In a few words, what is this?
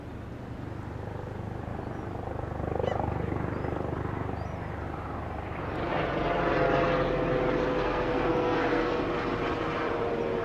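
engine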